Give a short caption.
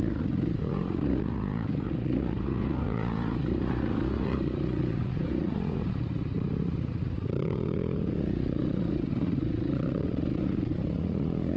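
Dirt bike engine running close up, its pitch rising and falling as the throttle is opened and eased over the trail.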